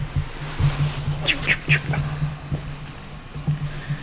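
Close movement and handling noises from a person settling back in front of the microphone, with a few short squeaks about one and a half seconds in.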